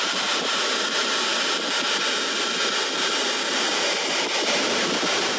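Steady, loud rushing noise in a car cabin, even and without any clear tone or rhythm.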